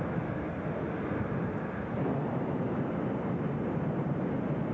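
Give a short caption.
Four-engined jet airliners' engines running on the ground, a loud, steady rumble. Over it a high turbine whine rises.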